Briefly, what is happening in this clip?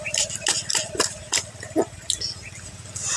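Raw green mangoes being bitten and chewed by two children.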